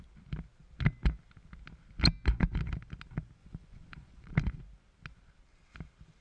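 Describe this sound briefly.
Irregular knocks, thumps and rustles close to a head-mounted camera as a paraglider pilot walks over the launch matting and handles the wing and its lines.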